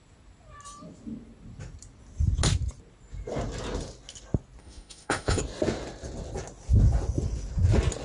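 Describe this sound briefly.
Mostly quiet, with scattered small clicks and taps from hands handling a metal clay extruder and clay.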